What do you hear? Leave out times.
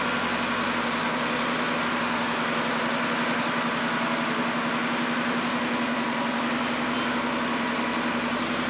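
An engine running steadily at an even speed, with a constant low hum.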